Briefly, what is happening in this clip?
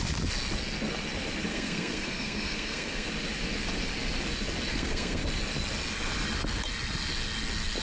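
Mountain bike ridden over a rough forest dirt singletrack: a steady rumble of tyres and rattling bike, with a few sharp knocks over bumps.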